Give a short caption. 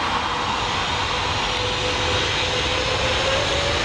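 Jet engines of an Air Canada Boeing 777 running as it moves on the runway.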